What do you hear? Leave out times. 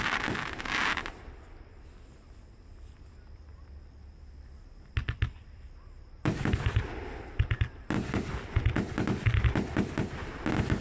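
A multi-shot fireworks cake firing from the ground.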